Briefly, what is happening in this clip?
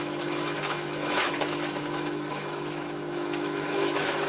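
Garden shredder's motor running with a steady hum.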